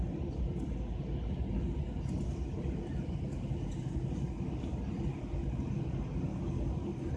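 Boeing 737-800's CFM56 engines and airframe heard from inside the cabin as a steady low rumble while the airliner rolls along the ground after landing.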